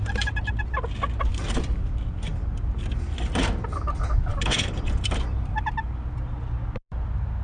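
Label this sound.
chicken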